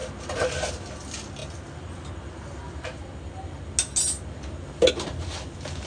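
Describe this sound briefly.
Light, scattered clinks and taps of a spoon and small containers against a stainless steel pot while chocolate powder is spooned into milk.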